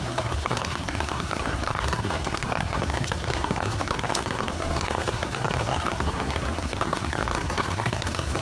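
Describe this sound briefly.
Steady rain pattering on the shallow water and mud of a flooded rice field.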